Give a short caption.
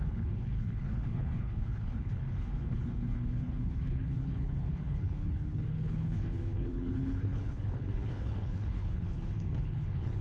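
Mazda MX-5's four-cylinder engine heard from inside the cabin under hard track driving, its note repeatedly climbing in pitch as it revs up through the gears over a heavy road and wind rumble.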